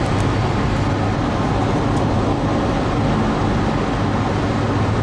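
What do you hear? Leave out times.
Steady highway road noise inside the cabin of a 2003 Acura MDX cruising on the interstate: an even rush with a low hum.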